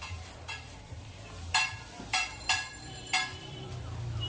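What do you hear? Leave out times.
Paper crinkling as an egg roll is wrapped in a sheet of white paper.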